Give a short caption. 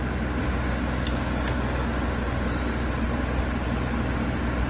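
Steady mechanical hum of a room, even throughout.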